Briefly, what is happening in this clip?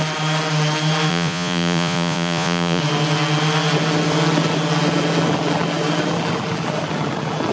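Align M480L multicopter's electric motors and propellers droning steadily in flight, a pitched hum with overtones that waver as the motor speeds adjust.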